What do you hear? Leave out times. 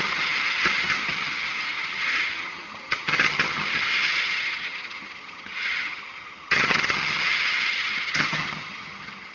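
Fireworks display: aerial shells bursting with sharp bangs over dense, continuous crackling.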